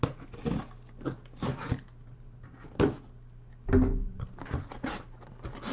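Cardboard shipping box being cut open and handled: irregular scrapes, rustles and clicks of cardboard, with a sharp click about three seconds in and a knock about four seconds in.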